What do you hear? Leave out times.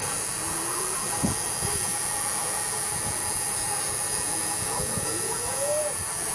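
Coil tattoo machine buzzing steadily as it runs in the skin, with a high, even hiss-like buzz.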